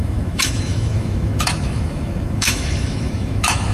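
A clock ticking faintly and evenly, one tick a second, four ticks in all.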